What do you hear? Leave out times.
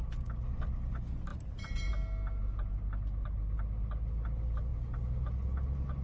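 Scania S500 truck's 13-litre straight-six diesel running under way, heard inside the cab as a steady low drone.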